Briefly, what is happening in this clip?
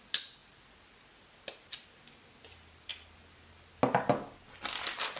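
Small sharp metal clicks from a folding camping utensil set (spoon, fork, can opener and knife) being worked in the hands: a few single clicks.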